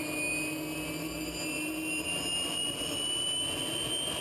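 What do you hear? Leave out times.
SA 330 Puma helicopter's Turbomeca Turmo turboshaft engine spooling up during start, heard from inside the cockpit.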